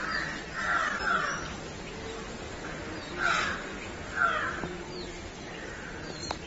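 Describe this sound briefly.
Crows cawing in the background.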